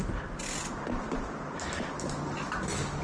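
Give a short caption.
Scattered sharp clicks and light knocks.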